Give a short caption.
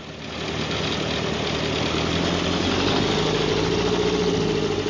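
Diesel engine of a Yanmar combine rice harvester running.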